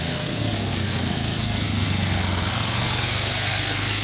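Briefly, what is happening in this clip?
Small engines of a John Deere garden tractor and ATVs running close by as they drive across a field, the engine note shifting up and down with the throttle.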